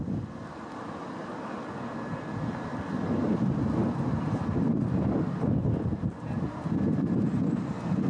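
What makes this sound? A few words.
steam locomotive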